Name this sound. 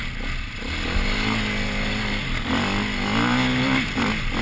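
motorcycle engine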